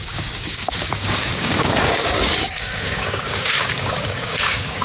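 A wet mesh cage trap rustling as it is handled and carried, with a few scattered clicks and knocks and steps through wet grass.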